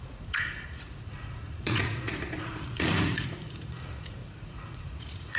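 Wet, sticky slime squelching twice as glitter slime is squeezed out of a cut-open mesh stress ball into a glass bowl of slime. There are also two sharp clicks with a brief ring, one about half a second in and a louder one near the end.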